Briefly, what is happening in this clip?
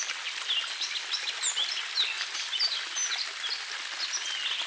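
Many small birds chirping and singing.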